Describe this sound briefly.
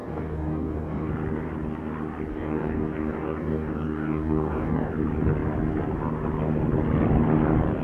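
MQ-9 Reaper's turboprop engine and pusher propeller running.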